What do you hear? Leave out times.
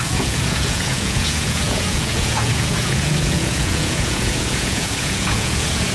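Food sizzling as it cooks: a steady hiss with small crackles scattered through it.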